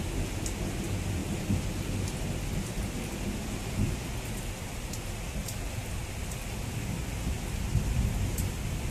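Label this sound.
thunderstorm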